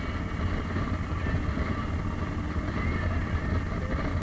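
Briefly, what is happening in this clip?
Vehicle under way on a road, heard from an onboard camera.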